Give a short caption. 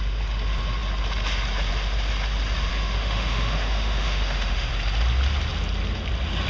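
Land Rover Discovery II's engine running steadily under load as the 4x4 works through deep mud, with a broad rush of mud and tyre noise.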